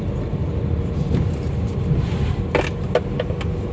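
Steady low engine and road rumble inside the cabin of a Daihatsu Terios, with a few light clicks and rattles about three seconds in.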